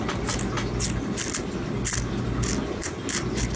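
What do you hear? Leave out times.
Jefferson nickels clicking and clinking against one another as fingers slide them one by one off a row of coins onto a mat, in irregular sharp clicks over a faint low hum.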